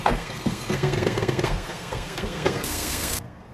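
Xiaomi Mi robot vacuum-mop 1C running, its motor and brushes making a steady mechanical noise with irregular clicks and rattles. About two and a half seconds in there is a loud hiss that stops suddenly half a second later.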